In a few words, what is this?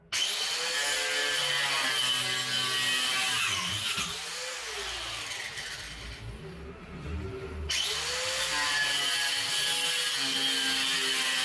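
angle grinder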